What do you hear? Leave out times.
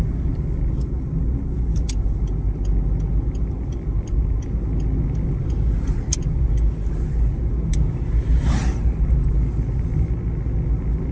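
Steady low rumble of a car driving along a road, engine and tyre noise heard from inside the car.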